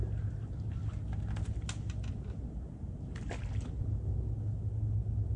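A hooked smallmouth bass splashing at the shoreline as it is landed by hand, a few short splashes about one and three seconds in, over a steady low rumble.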